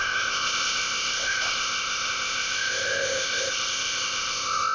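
BetaFPV Aquila16 FPV quadcopter's motors whining, several high tones drifting up and down together as the throttle changes.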